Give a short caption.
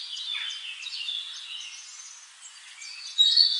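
Birdsong.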